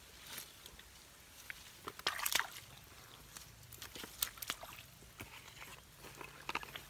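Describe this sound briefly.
Hands groping in shallow muddy water, with irregular sloshing, splashing and dripping as catfish are felt for and grabbed in the mud.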